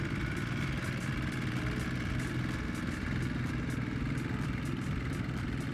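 Two-wheel tractor's single-cylinder diesel engine running steadily under load as it hauls a trailer loaded with sacks of rice through a wet rice field.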